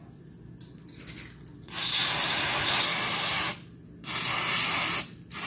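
Aerosol contact cleaner sprayed through its straw nozzle onto the reel's body to clean it, in three hissing bursts: a long one starting about two seconds in, a shorter one, and a brief one near the end.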